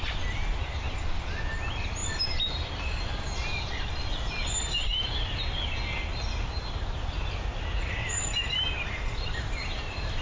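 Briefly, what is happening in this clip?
A chorus of many small birds chirping and singing together, overlapping short calls without pause.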